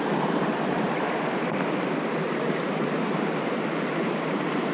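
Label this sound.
stream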